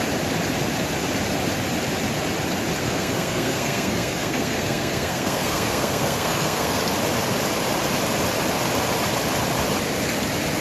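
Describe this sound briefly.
A fast mountain stream running over rocks: a steady, unbroken rush of water.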